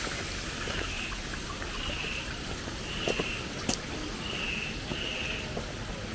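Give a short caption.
Water running steadily in a stream.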